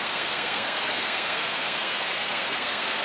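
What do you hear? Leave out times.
A small waterfall pouring down a rock face and cascading over boulders, a loud, steady rush of water.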